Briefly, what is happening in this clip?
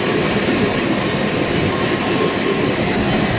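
Maxi roll band saw cutting machine line and its conveyors running: a steady mechanical din with a thin, high steady whine over it.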